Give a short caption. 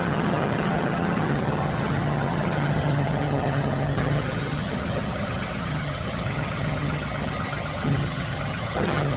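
John Deere 2038R compact tractor's three-cylinder diesel engine running, its speed rising and falling as it works.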